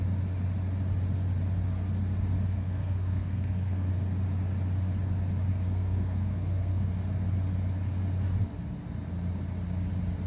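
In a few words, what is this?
machine hum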